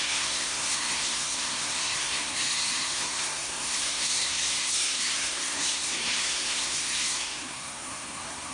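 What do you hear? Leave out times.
Wet-operation deburring machine with planetary disk brush heads running.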